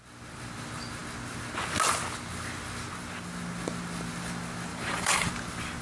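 Softball bat hitting the ball twice, about three seconds apart, each a sharp hit with a short ring, over a steady low outdoor hum.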